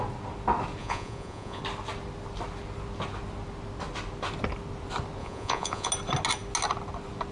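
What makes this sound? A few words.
wrench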